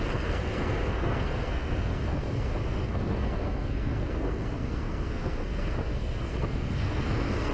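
Strong wind buffeting the microphone over breaking surf washing up around the shoreline, a loud, steady rush throughout.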